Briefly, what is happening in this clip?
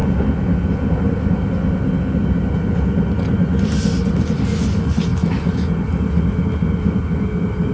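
Steady low rumble of a passenger train running at speed, heard from inside the carriage.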